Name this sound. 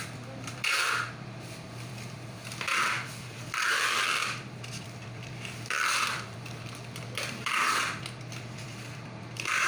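packing tape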